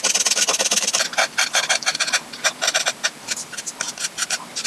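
Fingernail scraping and chipping satin blue paint off a 3D-printed plastic knee armor piece: faint, irregular small clicks and scratches, thinning out toward the end. The paint comes away where toothpaste was put on beneath it.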